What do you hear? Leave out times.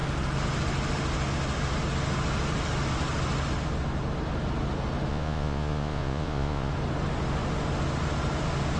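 Helicopter in flight: steady rotor and engine noise with a low, even hum.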